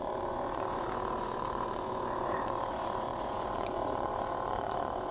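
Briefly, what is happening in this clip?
Lightsaber's SuperONE 1.0 sound board playing its steady idle hum through the hilt speaker, with a few faint clicks.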